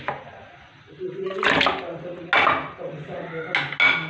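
Raw boneless chicken pieces being tipped from a plate into a non-stick karahi: a series of sharp knocks and clatters of crockery and pan, in three clusters, with the loudest near the middle and just before the end.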